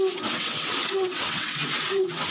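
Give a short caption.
Old Ruston Hornsby diesel engine running, turning belt-driven pulleys and a line shaft.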